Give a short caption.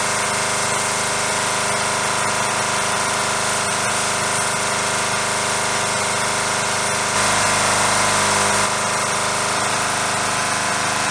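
Pressure washer running steadily while its wand sprays, a constant machine hum with spray hiss.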